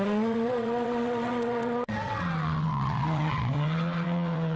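Rally car engines at high revs through a hairpin, in two pieces. The first engine note rises and then holds. After an abrupt cut about one and a half seconds in, a second car's engine note dips and then holds. Tyre noise runs under both.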